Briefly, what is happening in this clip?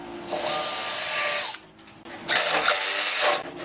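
Cordless drill and cordless impact driver running in repeated short bursts, drilling countersunk pilot holes and driving long wood screws into a wooden frame. The first bursts carry a steady motor whine.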